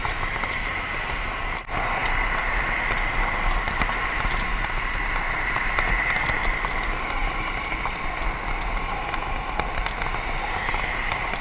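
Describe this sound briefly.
Steady rush of wind and tyre noise from a bicycle riding along a road, picked up by a handlebar- or helmet-mounted action camera.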